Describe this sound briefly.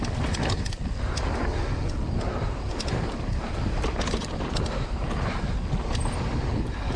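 A mountain bike riding a dirt trail: a steady rumble of wind on the camera microphone and tyres on dirt, with frequent sharp clicks and rattles from the bike over the bumps.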